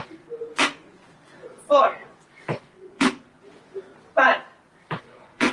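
Two handheld food cans tapped together, giving sharp clinks in pairs about half a second apart, with the second clink of each pair the louder. A pair comes every two and a half seconds or so, once per exercise rep.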